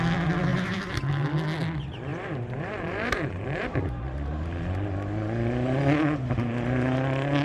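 Rally car engine revving hard, its pitch climbing and dropping again and again through gear changes and throttle lifts as the Ford Fiesta rally car slides through the gravel, with a sharp crack about three seconds in.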